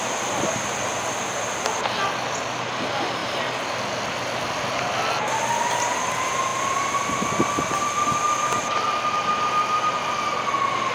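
An emergency-vehicle siren sounding one slow wail: about halfway in it rises, holds high for a few seconds, then begins to fall near the end. A steady hiss runs underneath.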